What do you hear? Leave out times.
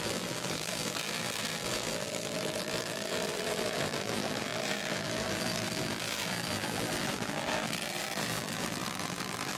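A pack of small-engined scooters and mini bikes running and revving together, with many engine notes rising and falling over one another.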